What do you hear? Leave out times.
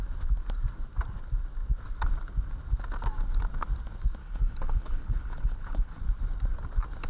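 Mountain bike ridden over a rough forest trail, heard through a handlebar-mounted action camera: a constant low rumble with frequent sharp knocks and rattles as the bike and mount are jolted.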